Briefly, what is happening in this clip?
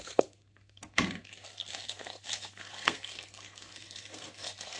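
Paper and plastic packaging crinkling and tearing as a parcel is unwrapped by hand, with many sharp clicks and taps scattered through it.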